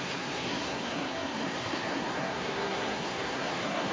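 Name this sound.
ocean surf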